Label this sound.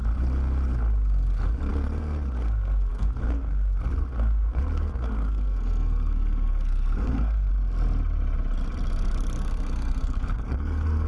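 kart engine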